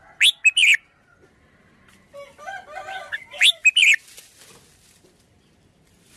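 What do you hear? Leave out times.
Caged red-whiskered bulbul singing.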